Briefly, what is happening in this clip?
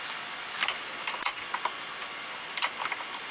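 Irregular metal clicks and taps of a socket and extension bar being fitted and turned by hand on a bolt at a lawn mower's carburetor.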